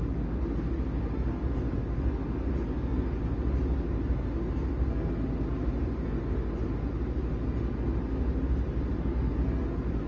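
Steady low rumbling noise from a pan of semolina and jackfruit cooking over a gas burner while it is stirred with a wooden spatula.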